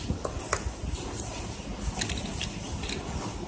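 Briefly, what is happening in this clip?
LEGO plastic pieces being handled and fitted onto a small LEGO vehicle, with a few faint, short plastic clicks.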